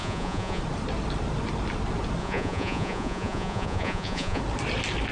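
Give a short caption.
A person chewing a mouthful of a soft bread-roll burger slider close to the microphone.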